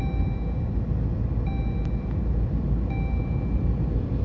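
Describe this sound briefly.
Long freight train of open coal wagons rolling past at a level crossing.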